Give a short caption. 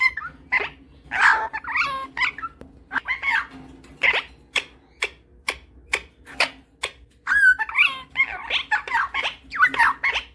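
Superb parrot calling close up.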